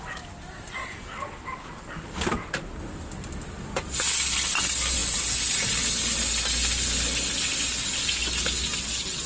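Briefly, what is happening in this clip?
Hot oil sizzling in a wok, with the metal spatula clicking and scraping against the pan.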